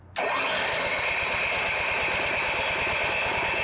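Cummins Onan RV generator's small gasoline engine being cranked by its electric starter, starting abruptly about a third of a second in and going on steadily with a fast, even pulse and a high whine. The generator is refusing to start despite being primed.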